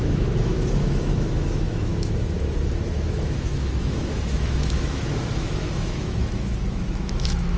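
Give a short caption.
Chopped garlic frying in a little oil in a large steel wok: a soft sizzle over a steady low rumble, with a few light taps of a knife against the pan.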